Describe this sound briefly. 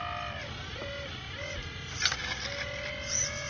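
Scale RC hydraulic excavator's electric pump whining as the long boom and bucket swing and dig, its pitch stepping up and down as the load changes, with scattered clicks.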